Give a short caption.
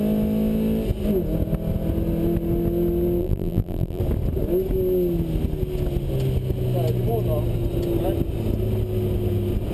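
Lotus Elise S1's mid-mounted Rover K-series four-cylinder heard from inside the open cockpit, pulling hard through the gears with sharp pitch drops at each upshift.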